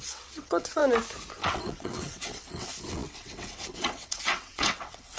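A series of sharp clicks and knocks from the parts of a ride-on unicorn toy being handled and fitted together, with a brief voice about half a second in.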